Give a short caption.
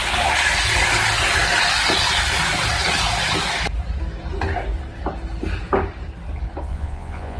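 Wet ground masala paste sizzling hard in hot oil as it is stirred in with frying potato pieces.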